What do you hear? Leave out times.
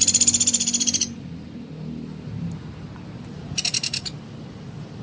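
Sunda pygmy woodpecker (pelatuk beras) calling in rapid, high-pitched rattling trills.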